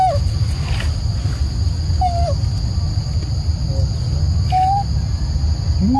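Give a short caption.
Forest ambience: a steady high insect drone.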